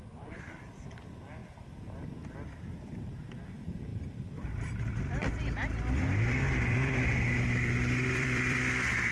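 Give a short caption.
Snowmobile engine running nearby.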